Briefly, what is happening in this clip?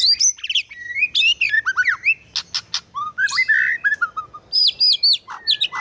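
Caged murai batu (shama) singing in full 'gacor' form: a fast, varied, continuous stream of whistles, chips and quick glides with only brief pauses.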